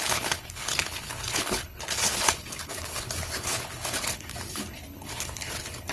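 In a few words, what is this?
paper wrapper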